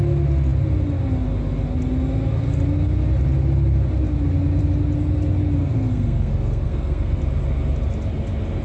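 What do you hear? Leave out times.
Inside a moving MAN NL293 Lion's City city bus.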